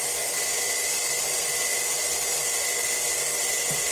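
Electric stand mixer running steadily at low speed, mixing soaked fruit into fruit cake batter: an even motor whir with a thin steady whine. A small knock near the end.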